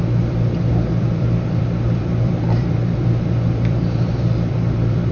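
Steady low hum of a running motor or fan, unchanging throughout.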